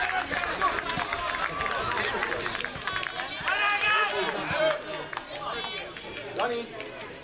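Spectators and players shouting and calling out during youth football play, with several high-pitched calls about halfway through and near the end.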